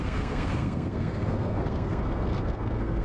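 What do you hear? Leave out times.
Heavy wind buffeting on the microphone at riding speed on a Yamaha NMAX 155 scooter, with the scooter's engine running steadily underneath.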